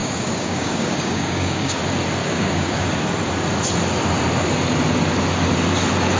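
Road traffic: concrete mixer trucks and motorbikes driving past, a steady rush of engine and tyre noise with a low engine hum underneath.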